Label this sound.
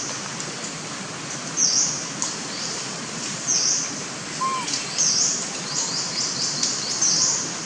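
bird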